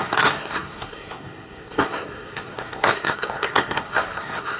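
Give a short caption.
Plastic packaging crinkling and rustling as a pen kit's bag is opened and handled, with irregular sharp clicks and taps.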